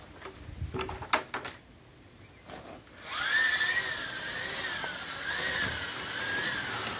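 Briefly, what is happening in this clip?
A few short knocks and scrapes.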